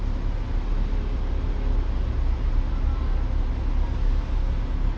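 Hong Kong double-decker tram running along the street, heard from on board: a steady low rumble with street traffic mixed in.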